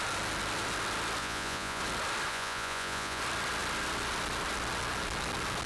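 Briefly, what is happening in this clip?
Racing kart engine running hard and continuously, heard from onboard the kart, so loud that the recording is clipped and distorted throughout.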